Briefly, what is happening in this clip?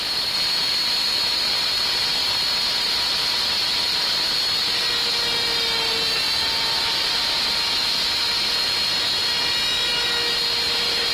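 Electric router motor running at full speed with a loud, steady high-pitched whine as its bit cuts grooves in a wooden board. Its pitch sags slightly a few times along the way.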